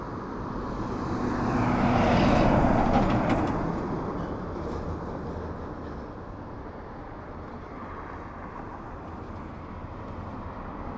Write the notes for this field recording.
Vehículos pasando por el libramiento (Blvd José María Morelos). I made this recording on February 22, 2020, at 7:03 p.m. I used a Tascam DR-05X with its built-in microphones and a Tascam WS-11 windshield. Original Recording: Type: Stereo, Esta grabación la hice el 22 de febrero 2020 a las 19:03 horas.